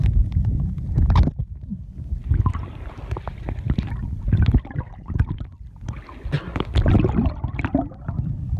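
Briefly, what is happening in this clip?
Muffled underwater sound of water moving around a swimmer's camera: a heavy low rumble with scattered knocks.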